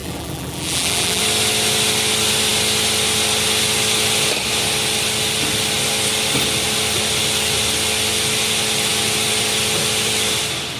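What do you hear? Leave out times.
Coil nail collating machine running: a steady mechanical whir with several constant hum tones under a strong high hiss.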